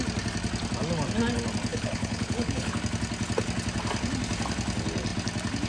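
A small engine running steadily with an even, rapid beat, with brief snatches of voices over it.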